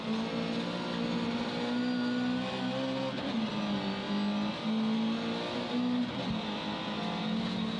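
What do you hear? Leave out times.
Volvo 940 rally car's engine heard from inside the cabin, running hard through the gears on gravel. Its note climbs and breaks again and again, over a steady hiss of gravel and road noise.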